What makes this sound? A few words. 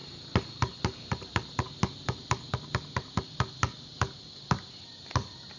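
basketball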